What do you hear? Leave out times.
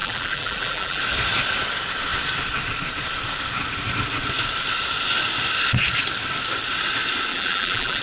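Choppy lake water splashing and lapping against a rocky shore, with wind buffeting the microphone.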